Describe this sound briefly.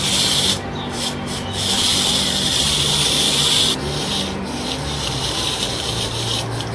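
Fingers rubbing and scraping on a Mayak clock movement's metal plates as it is handled.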